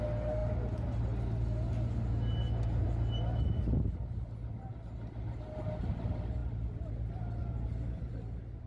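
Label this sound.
tram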